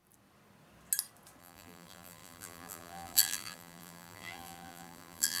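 Three sharp clinks of a metal spoon against ceramic bowls as raw fish pieces are spooned out. A cat meows twice between them.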